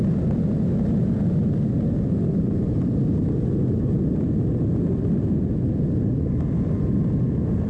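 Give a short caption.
Suzuki GSX-S 1000's inline-four engine running as the bike is ridden, under a steady heavy rush of wind noise.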